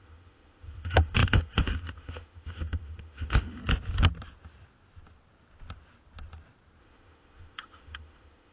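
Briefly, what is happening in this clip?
ATV on the move.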